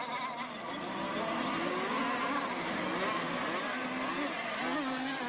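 Several radio-controlled sport hydro racing boats running flat out on small two-stroke engines, their high whine rising and falling in pitch as they race and turn.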